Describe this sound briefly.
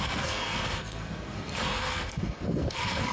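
Industrial chain stitch bottom hemming machine sewing a denim jeans hem, its motor running in spells, broken by about four short hisses of compressed air from its air-driven parts.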